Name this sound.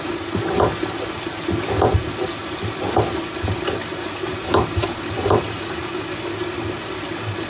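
knife chopping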